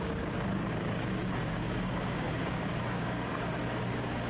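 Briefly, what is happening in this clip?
Diesel engine of a small Komatsu LP crawler bulldozer running steadily under load, with a deep, even hum, mixed with the running engine of a tipper dump truck.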